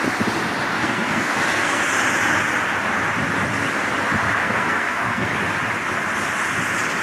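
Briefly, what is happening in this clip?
Wind rushing steadily over the microphone.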